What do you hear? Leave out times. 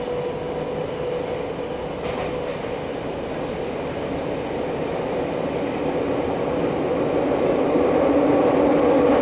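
Tokyo Metro 10000 series subway car running, heard from inside the car.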